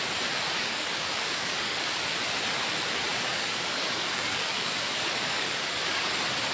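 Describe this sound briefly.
Compressed air hissing steadily out of an air compressor's receiver tank as the tank pressure falls.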